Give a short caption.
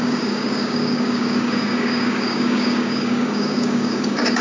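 Scratch-off lottery ticket being scratched in three spells of quick, rapid strokes, faint over a steady low hum.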